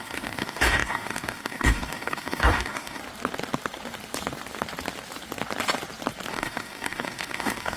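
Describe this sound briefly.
Light rain: a faint steady patter with scattered drops landing in loud, sharp, irregular taps.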